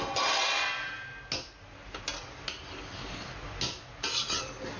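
Metal slotted spoon turning boiled rice in a metal pot: a scraping rustle near the start, then several sharp knocks of the spoon against the pot.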